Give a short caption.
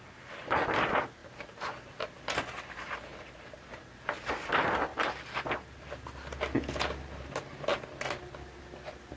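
Pages of a paperback coloring book being turned one after another: a series of short paper rustles and swishes, with quiet gaps between them.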